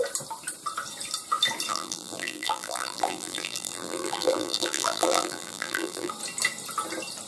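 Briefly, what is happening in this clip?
Kitchen tap running a thin stream into a stainless steel sink, splashing onto a plate and over shaggy ink cap mushrooms being rinsed under it by hand. The splashing grows louder and softer by turns as hands and mushrooms move in and out of the stream.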